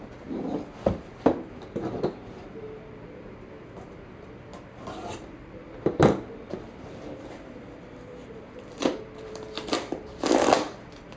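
Small cardboard mailing box being handled and pulled open on a table: scattered scrapes and rustles, a sharp knock about five and a half seconds in, and a short ripping burst near the end as the flap is torn open.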